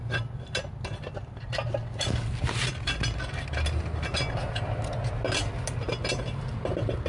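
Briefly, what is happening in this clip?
Irregular metallic clinks and knocks of cast iron stove parts and a thin metal wire being handled and fitted into a mini cast iron wood stove's ash tray opening.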